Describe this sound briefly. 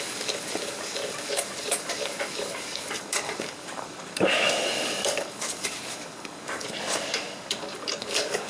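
Speed brace wrench and socket turning down connecting-rod cap bolts on a diesel engine: scattered light metallic clicks and clinks of the tool on the bolts.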